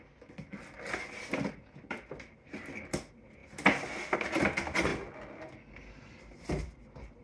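Plastic packaging rustling and crinkling in irregular bursts as a boxed figure is taken out, with a couple of sharper clicks and taps near the middle.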